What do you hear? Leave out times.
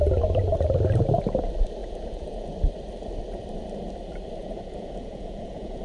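A freediver's duck-dive and descent heard underwater.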